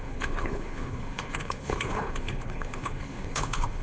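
Computer keyboard typing: faint, irregular key clicks as a short string of characters is entered.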